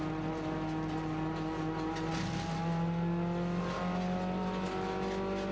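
Nissan March race car's engine heard from inside the cabin, accelerating hard with its pitch climbing steadily. It drops once at an upshift about four seconds in, then climbs again.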